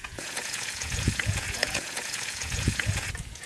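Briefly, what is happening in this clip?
Whole marinated fish frying in oil in a wide pan, the oil sizzling and crackling, with knocks and clicks from a metal spatula handling the fish.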